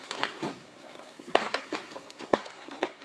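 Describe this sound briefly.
Felled tree crashing down through the forest.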